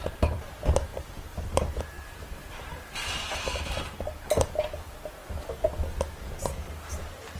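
Scattered knocks and clicks of microphone stand and instruments being handled while a band sets up, over a steady low hum, with a short hiss about two and a half seconds in.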